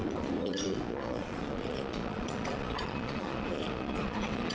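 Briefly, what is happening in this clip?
A metal spoon clinks and scrapes against a porcelain soup bowl as the last of the soup is eaten.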